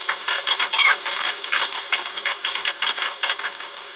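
Wooden spatula stirring diced vegetables in oil in a kadai: a quick, irregular run of small clicks and scrapes against the pan, with light crackling from the frying.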